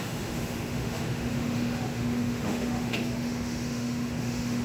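Steady roar of commercial wok burners and the kitchen exhaust hood, with a constant hum under it and a few light clicks.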